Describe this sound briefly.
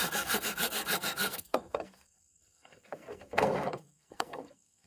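Hand saw cutting through a green bamboo culm in long runs of quick back-and-forth strokes, stopping briefly a few times.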